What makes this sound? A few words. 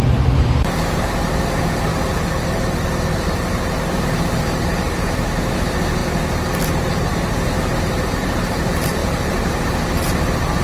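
freight train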